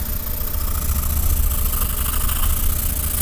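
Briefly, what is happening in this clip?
Graphite pencil scratching across sketch paper while shading, over a steady low rumble.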